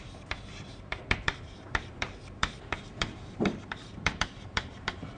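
Chalk writing on a chalkboard: an irregular run of sharp chalk taps and short scratches as letters are written by hand, several a second.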